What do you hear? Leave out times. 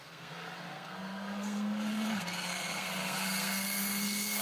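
Rally car engine at high revs on a flat-out approach, growing steadily louder.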